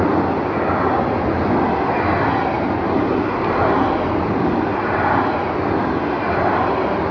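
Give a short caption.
Intermodal freight train of pocket wagons carrying road semi-trailers passing at speed.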